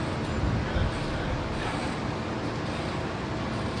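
Steady room noise of a large hall, an even low rumble and hiss without distinct events.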